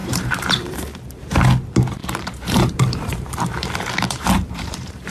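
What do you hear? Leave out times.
Hands kneading and pressing a large mass of thick slime: sticky crackling and small pops as it is squeezed and torn.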